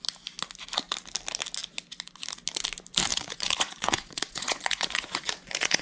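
Pokémon card booster pack's foil wrapper being torn open and crinkled by hand: a rapid run of crackles, loudest about three seconds in.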